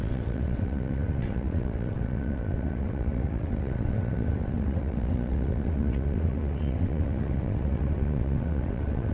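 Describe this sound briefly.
Freight train's container well cars rolling steadily across an elevated steel viaduct: a continuous loud rumble of wheels on the bridge, with a faint high ringing tone that comes and goes and a single sharp click late on.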